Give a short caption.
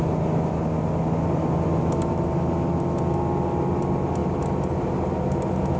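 2010 Gillig BRT 30-foot transit bus heard from inside, cruising at highway speed: a steady engine and drivetrain drone with a few whining tones that drift slowly in pitch, and light clicks and rattles throughout.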